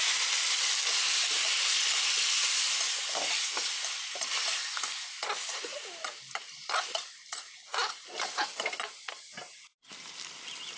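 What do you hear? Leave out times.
Pork pieces frying in hot oil in an iron wok.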